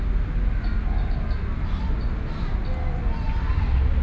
中琉紀念公園, Hualien City - Sitting in the park
Traffic Sound, Birdsong, Elderly people are listening to the sound of radio programs, Junior High School Students
Please turn up the volume
Binaural recordings, Zoom H4n+ Soundman OKM II
Hualien County, Taiwan, February 2014